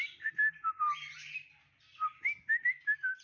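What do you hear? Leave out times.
Cockatiel whistling: a run of short gliding notes that mostly step downward.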